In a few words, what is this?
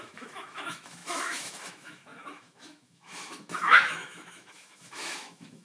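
dog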